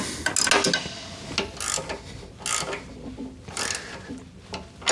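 Two combination wrenches working a nut and bolt on a lift's hydraulic pump mount, giving a string of irregular metallic clicks and ticks as the bolt is snugged down.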